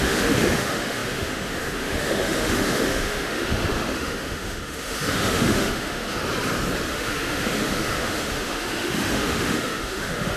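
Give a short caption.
Baltic Sea surf washing onto a sandy beach, a steady rush that swells and fades in irregular surges, with wind buffeting the microphone.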